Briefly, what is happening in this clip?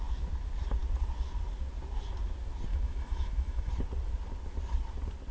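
Inline skates rolling on concrete: a steady low rumble.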